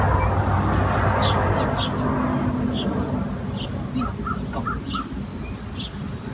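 Birds chirping: short high chirps about once a second, with a quick run of four lower notes about four seconds in. A low rushing noise fades away over the first two seconds.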